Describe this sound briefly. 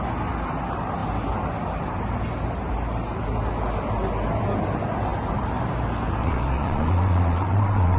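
City street traffic.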